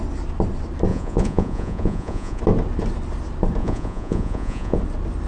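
Dry-erase marker writing on a whiteboard: faint, irregular strokes and light ticks of the felt tip against the board.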